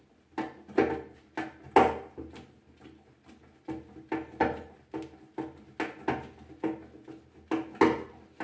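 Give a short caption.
Screwdriver driving a fixing screw into the side of a washbasin pedestal: clicking, clattering and scraping of the tool in the screw head against the pedestal.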